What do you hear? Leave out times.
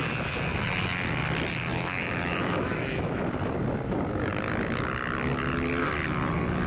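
Ice-racing motorcycle engines revving hard, climbing and falling in pitch over and over as bikes accelerate, shift and ease off.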